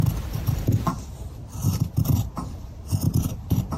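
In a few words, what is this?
scissors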